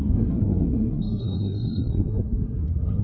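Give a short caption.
Wind buffeting the camera microphone with a steady low rumble, over faint distant shouts and voices from the lacrosse field.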